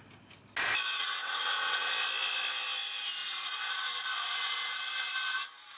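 Makita XGT 40V CS002G cordless cold-cut metal circular saw cutting through 5 mm thick steel angle iron. The cut starts about a second in and runs loud, steady and high-pitched, then stops near the end and the motor begins to wind down with a falling pitch.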